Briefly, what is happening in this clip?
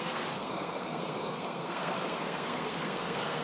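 Steady outdoor background noise: an even rushing hiss with no distinct events, like running water or wind.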